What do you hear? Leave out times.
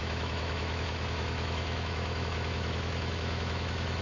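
Kohler Magnum 20 air-cooled twin-cylinder engine running steadily at idle on its freshly rebuilt carburetor.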